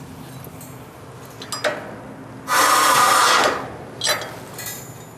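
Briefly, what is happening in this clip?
Metal clinks and rubbing from handling a rail car's air-brake hose fittings.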